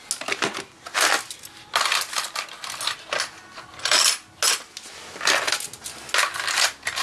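Small hand tools and metal odds and ends clattering and clicking against each other and the plastic as they are handled and packed into a plastic toolbox, in irregular bursts of rattling.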